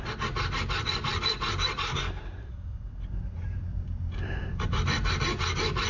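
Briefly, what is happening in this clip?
Hacksaw cutting through spring steel bar stock clamped in a vise: a steady rhythm of rasping back-and-forth strokes.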